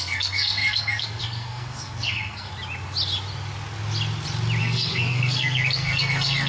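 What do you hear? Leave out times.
Male northern cardinal singing.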